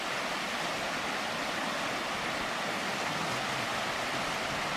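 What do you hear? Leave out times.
Shallow river water rushing over rocks in small rapids: a steady, even rush that does not change.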